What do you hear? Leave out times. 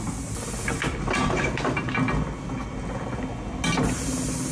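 Chandler & Price platen letterpress running through its print cycle.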